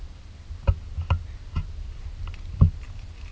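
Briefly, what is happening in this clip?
Padded foam boffer swords striking shields and each other in sparring.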